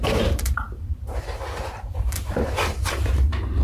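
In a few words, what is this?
packaging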